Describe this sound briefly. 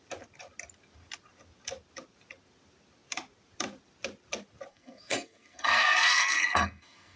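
Screwdriver turning small screws in a plastic part: light clicks and ticks of the bit and the plastic being handled.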